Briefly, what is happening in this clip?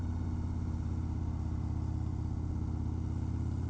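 1991 Harley-Davidson Dyna Glide Sturgis's Evolution V-twin engine running steadily at a cruising pace, heard from the rider's seat.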